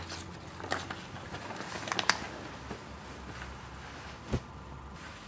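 Paper handling: sheets and a folder rustling and flipping, with a sharp snap of paper about two seconds in and a dull thump later on.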